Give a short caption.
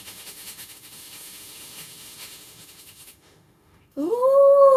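Fresh wasabi root being grated on a small handheld grater.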